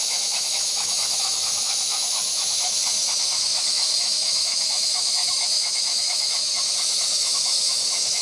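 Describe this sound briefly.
Cotswold Heritage Perseus model steam engine running under steam, with a loud, steady hiss.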